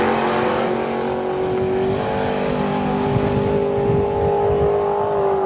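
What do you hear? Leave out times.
Drag-race car's engine revved up and held at high revs through a burnout, the spinning tyres adding a loud hiss.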